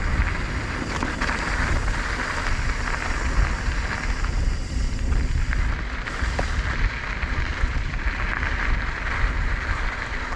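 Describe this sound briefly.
Mountain bike rolling along a loose, gravelly dirt trail, with the tyres hissing and crunching and wind buffeting the camera microphone as a low rumble.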